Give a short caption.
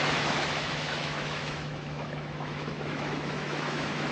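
Sailboat moving through choppy water: waves washing along the hull and wind buffeting the microphone, over a steady low hum.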